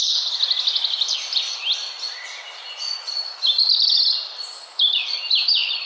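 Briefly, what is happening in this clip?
Stock recording of birdsong.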